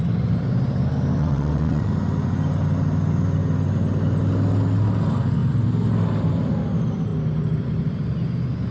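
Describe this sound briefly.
A tractor engine running steadily at a low, even pitch.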